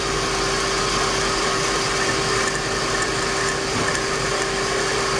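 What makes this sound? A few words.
lathe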